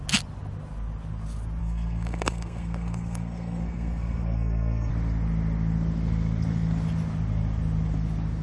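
An engine running steadily, a low, even hum that grows louder over the first few seconds and then holds. A sharp click comes about half a second in and a fainter one about two and a half seconds in.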